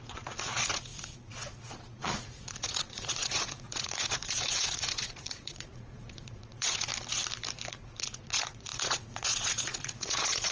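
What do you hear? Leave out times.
Crinkling and crackling of packaging being handled as a sealed trading-card box is opened and its foil-wrapped pack taken out.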